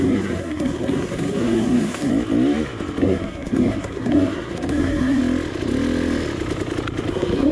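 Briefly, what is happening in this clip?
KTM 300 two-stroke dirt bike engine revving in short, uneven bursts and blips under load on a rocky climb.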